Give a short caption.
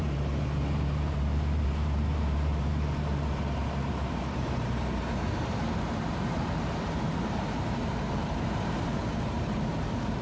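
Cessna 152's four-cylinder Lycoming engine and propeller droning steadily, heard from inside the cabin.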